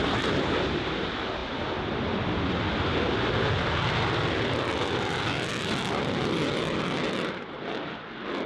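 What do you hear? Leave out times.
Lockheed Martin F-35A fighter's single Pratt & Whitney F135 afterburning turbofan, loud jet noise as it flies a banking pass.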